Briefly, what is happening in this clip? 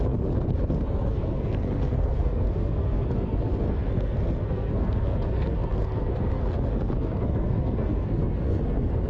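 Steady, heavy wind buffeting on the microphone of a camera mounted on a road bike riding at race speed, a deep rumble with no tones.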